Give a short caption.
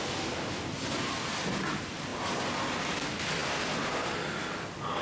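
Two people breathing heavily and gasping, with clothing rustling as they grapple on the floor.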